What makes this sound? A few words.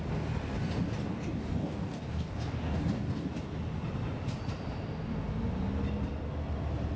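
train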